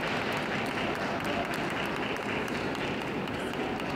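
Scattered light clapping from spectators, irregular claps several a second, over a steady background rumble.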